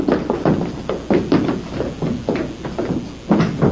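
Footsteps and short knocks on a stage floor as several people move across it, irregular, with faint voices.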